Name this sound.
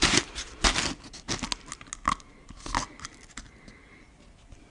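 jar lid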